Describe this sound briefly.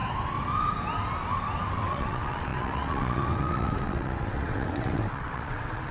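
An emergency vehicle's siren in a fast yelp: quick rising sweeps repeat over and over.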